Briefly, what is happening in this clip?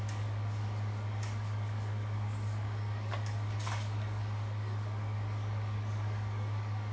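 A motor running with a steady low hum.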